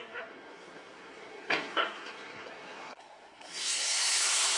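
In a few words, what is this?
steam locomotive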